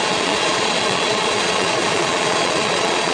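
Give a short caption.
Freight cars of a long mixed freight train rolling past at speed: steel wheels on rail making a loud, steady rolling din, with a few thin steady high tones ringing over it.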